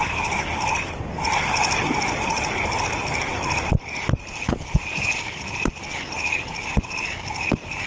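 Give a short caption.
Spinning fishing reel being wound, a steady fast whirring tick from its gears.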